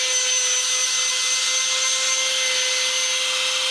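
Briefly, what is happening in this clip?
SilverCrest 1000 W high-speed powder grinder running flat out with a steady high whine while its blades pulverise chunks of stone and concrete.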